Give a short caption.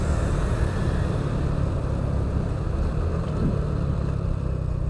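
Wind rumbling on the camera's microphone over the steady running of a small scooter's engine while riding.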